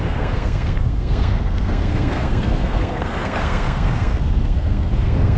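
Steady wind rumble buffeting a head-mounted GoPro's microphone while skiing downhill.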